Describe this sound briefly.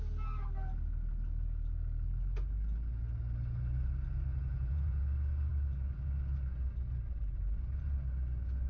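Blue Bird school bus heard from inside the cabin while driving: a steady low engine and road rumble with a faint steady whine.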